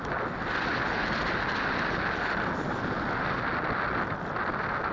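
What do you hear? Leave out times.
Rushing airflow over the onboard camera of a radio-controlled glider in flight, with no motor running, swelling and easing as the plane swoops and turns.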